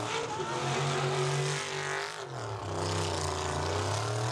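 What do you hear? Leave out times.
Lifted mud truck's engine revving hard, loud, its pitch swinging up and down several times as the driver works the throttle through the mud.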